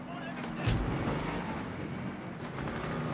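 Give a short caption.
Military armoured car's engine running as it drives.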